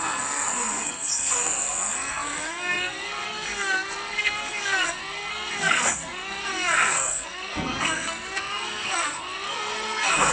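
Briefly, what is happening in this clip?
Electric hand planer running as it shaves a wooden beam, its whine repeatedly dropping and rising in pitch as the blades bite into the wood and free up again.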